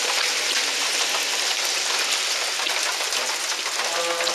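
Steady rain falling, an even hiss scattered with small drop patters. Near the end a short low hum of a few steady tones sets in.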